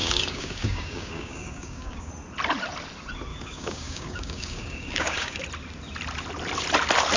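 A hooked fish thrashing and splashing at the water's surface beside a kayak, in several short bursts, the loudest and longest near the end.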